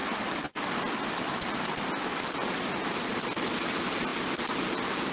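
About a dozen light clicks from a computer mouse and keyboard, several in quick pairs, over faint room hiss picked up by a meeting microphone; the audio drops out for an instant about half a second in.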